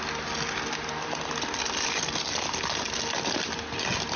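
Foil-lined trading-card booster packet being torn open, its wrapper crinkling in a run of fine crackles that grows louder about halfway through.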